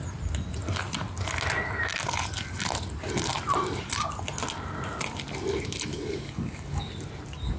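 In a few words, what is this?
cat eating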